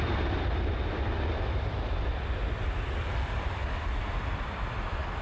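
Lockheed C-5M Super Galaxy's four General Electric F138 turbofan engines running as it rolls along the runway: a loud, steady rush of jet noise over a deep rumble, easing slightly toward the end.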